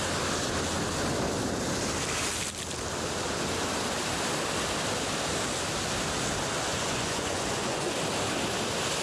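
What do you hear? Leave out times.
Sea surf breaking and washing over rocks along the shoreline: a loud, steady rush of churning water.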